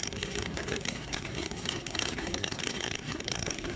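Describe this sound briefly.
Land Rover Series III running steadily as it drives over a rough gravel track: engine and drivetrain noise with a steady whine, and frequent rattles and knocks from the bumpy surface.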